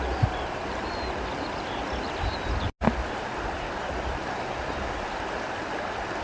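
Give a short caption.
Steady whir of an industrial flat-bed sewing machine running, with no distinct stitch rhythm.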